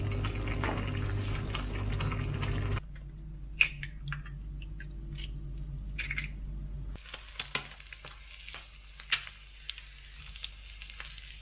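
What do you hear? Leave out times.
Small clicks and clinks of utensils and dishes over a steady low hum, in several short clips cut together, the background changing abruptly at each cut.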